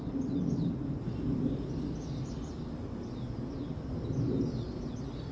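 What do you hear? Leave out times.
Outdoor ambience with a run of short high chirps over a low rumble.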